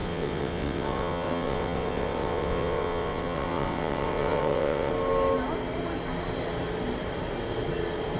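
Radio-controlled semi truck's sound-unit air horn: one long chord of several steady notes, held for about four and a half seconds from about half a second in. Under it runs a steady murmur of hall noise and voices.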